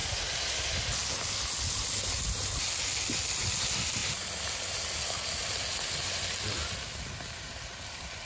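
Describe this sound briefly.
Lamb ribs, potato slices and tomato slices sizzling on a hot slate slab over a wood fire: a continuous frying hiss with small pops. It steps abruptly louder and quieter a few times.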